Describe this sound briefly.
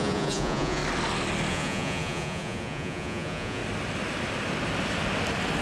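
Busy road traffic: coach buses, trucks and motorcycles driving past one after another, their engine and tyre noise swelling and fading with each pass.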